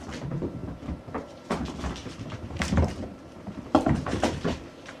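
Scattered knocks and thumps in a small room, the loudest about one and a half, two and a half and three and a half seconds in.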